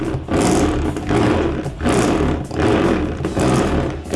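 Rocket-style pull-cord egg scrambler whirring as its cord is yanked out and rewound, spinning a raw egg inside its shell to scramble the yolk into the white. It comes in repeated surges, a little faster than once a second, one per pull.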